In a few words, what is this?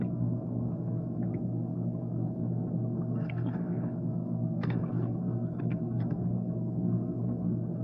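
hum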